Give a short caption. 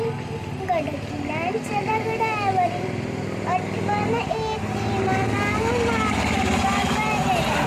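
A young girl singing alone without accompaniment, her voice wavering up and down in a tune.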